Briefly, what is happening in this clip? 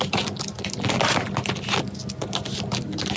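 Plastic photocard sleeves crinkling and ticking as cards are slid out of binder pocket pages and stacked in the hand: a string of light rustles and clicks.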